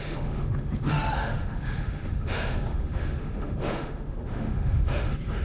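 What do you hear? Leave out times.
Boat outboard motor idling with a steady low hum under water slapping and splashing at the hull.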